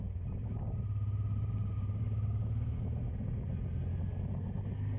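1996 Honda Transalp's V-twin engine running steadily under way, a little louder from about a second in, with wind and road noise.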